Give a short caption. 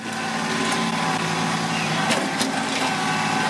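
Small tractor's engine running steadily while its front-end loader lifts a concrete slab.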